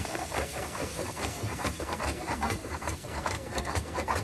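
Vegetable, cheese and cream filling sizzling in a large steel pan on a gas burner, with a steady hiss and repeated scraping strokes as a spatula stirs it against the pan. A low rumble runs underneath.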